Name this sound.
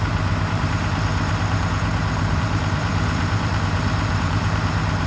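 tractor engine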